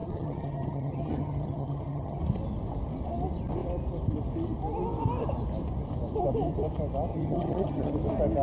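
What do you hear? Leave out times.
Indistinct voices murmuring in the background.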